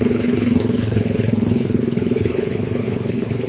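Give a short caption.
Diesel locomotive engine running with a low, steady rumble as the locomotive rolls slowly.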